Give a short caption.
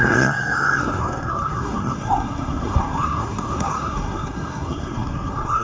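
Field-recording sound composition playing back: high whistling calls that slide up and down in pitch over a steady low rushing noise.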